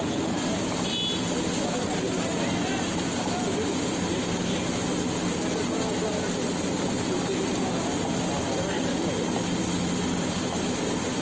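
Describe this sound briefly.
Busy street-food stall ambience: a constant loud rumble and hiss with indistinct chatter of people nearby.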